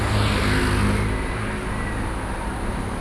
Shangzhi Rd., Hualien City - on the roadside
Selling vegetables on the roadside, Traffic Sound, Crowing sound